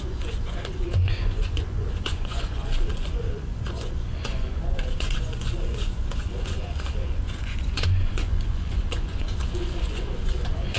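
Stack of baseball trading cards being flipped through by hand: faint, irregular clicks and slides of card on card, with a few soft thumps, over a low steady hum.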